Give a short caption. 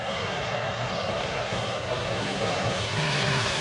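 1973 Porsche 911 RSR's 2.8-litre flat-six racing engine under hard acceleration, its pitch climbing again and again with short breaks at each gear change. It swells loud and fades several times as the car passes.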